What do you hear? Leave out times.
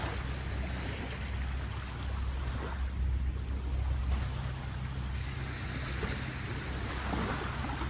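Small waves of a calm sea lapping and washing up the shore, a soft continuous hiss swelling into louder washes a few times, with a low steady rumble underneath.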